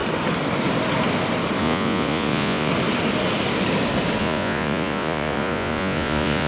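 Steady rush of river water pouring over a dam: an even hiss with no breaks.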